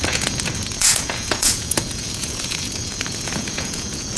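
Campfire crackling, with a few sharp pops in quick succession about one to two seconds in over a low steady hiss.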